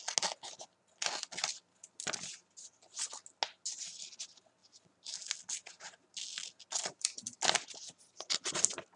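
Scissors cutting a strip from a sheet of low-tack frisket film: a run of many short, crisp snips with the sheet crinkling.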